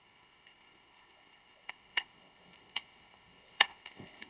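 Kitchen knife chopping garlic on an olive-wood cutting board: about one and a half seconds in, the blade starts striking the board in a handful of sharp, irregularly spaced knocks.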